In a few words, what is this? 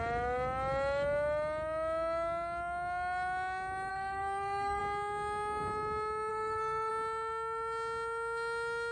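siren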